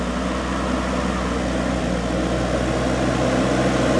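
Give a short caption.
Diesel engine of a JCB 3DX backhoe loader running under load as it pushes soil with its front bucket.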